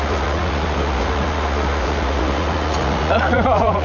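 Steady whir of electric RC aircraft motors and propellers in flight, with a low hum under it. A short laugh comes in near the end.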